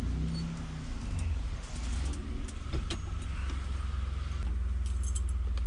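BMW E36's M52 stroker 2.8 straight-six idling, a steady low drone heard from inside the cabin, with a couple of light clicks.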